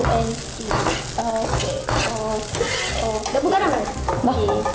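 Food sizzling in hot oil in frying pans while spatulas stir and scrape it: egg being cooked in a non-stick pan with a wooden spatula, with fried rice being turned in a second pan. A steady hiss of sizzling runs under the stirring.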